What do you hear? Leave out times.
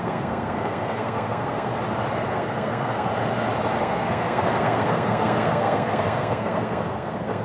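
A train passing.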